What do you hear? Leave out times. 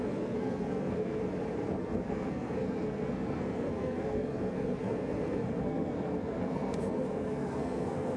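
Tram running noise.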